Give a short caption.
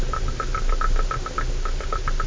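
Inside a 4x4 driving over a rough off-road track: a steady low engine and road rumble with constant, irregular light rattling clicks from the cabin as it jolts along.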